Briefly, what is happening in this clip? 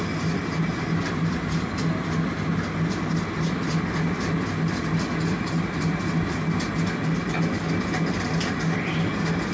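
Pot of chicken and potato curry cooking on a stove.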